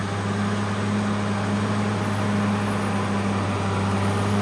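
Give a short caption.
A Caterpillar D6R XL bulldozer's diesel engine running as it pushes earth with its blade. The engine's pitch dips and recovers several times.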